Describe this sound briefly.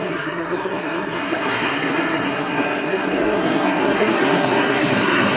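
Airplanes flying past.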